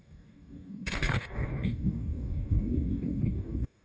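Rumbling wind and snow noise on an action camera's microphone as it skims along the snow surface. A loud, sharp scraping burst comes about a second in, then bumpy rumbling that cuts off suddenly near the end.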